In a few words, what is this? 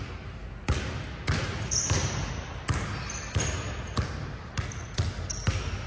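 basketball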